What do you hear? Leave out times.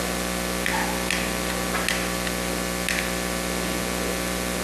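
Low, steady electrical mains hum from the sound system.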